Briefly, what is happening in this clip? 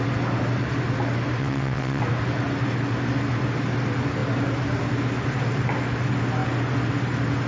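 A steady low mechanical hum with an even hiss, like a kitchen ventilation fan, with a few faint knife taps on a cutting board as boiled potatoes are cut into chunks.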